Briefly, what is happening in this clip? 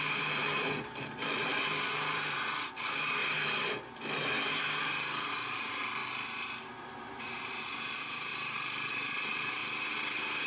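A round-nose scraper cutting into wood spinning on a lathe, a steady rasping scrape as shavings come off, over the lathe's low hum.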